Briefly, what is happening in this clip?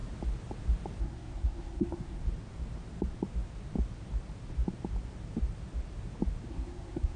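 Stomach and intestines gurgling during digestion of a steak meal: short squeaky gurgles scattered through.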